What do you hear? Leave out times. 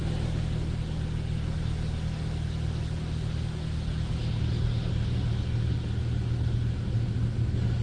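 WaterWizard touchless car wash spraying water onto the car, heard from inside the car.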